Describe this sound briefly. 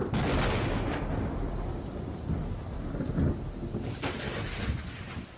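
Heavy rain falling steadily, with three rolls of thunder.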